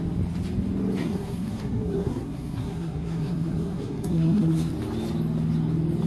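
A motor running steadily with a low hum, swelling briefly about four seconds in.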